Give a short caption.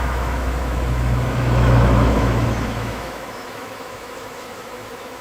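A cloud of honey bees in the air, buzzing as a steady hum, in what the beekeeper thinks is a virgin queen's mating flight.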